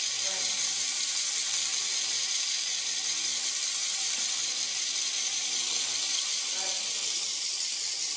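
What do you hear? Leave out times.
LEGO Power Functions M motor whirring steadily as it drives the gear train of a LEGO Technic two-legged walking robot, a high, even whir with faint scattered clicks from the plastic mechanism.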